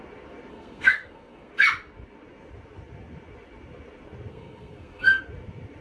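Small dogs barking in three short, sharp yaps, two close together about a second in and one more near the end, as one dog contests a potato finger with the other, over a steady background hum.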